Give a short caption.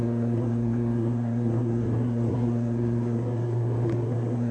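Model airplane's motor and propeller running in flight, heard up close from a camera on the wing as a loud, steady drone.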